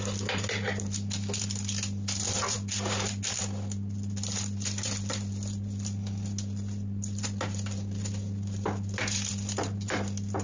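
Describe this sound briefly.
Knife cutting through the crisp, flaky crust of a baked börek on a parchment-lined tray: irregular bouts of crackling and crunching, with the baking paper crinkling. A steady low hum runs underneath.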